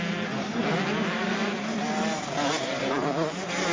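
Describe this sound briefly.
125cc two-stroke motocross bike engines revving hard, the pitch climbing and dropping over and over as the throttle is opened and shut.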